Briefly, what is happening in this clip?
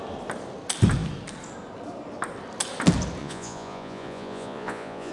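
Table tennis ball clicking off the rackets and table during a rally.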